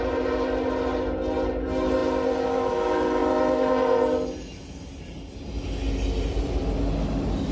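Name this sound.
freight train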